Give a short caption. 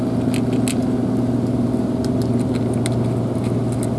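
Cats crunching dry kibble: scattered small crunches and clicks throughout, over a steady low mechanical hum.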